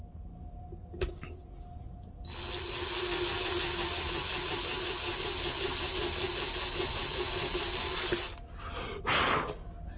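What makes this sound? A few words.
cordless drill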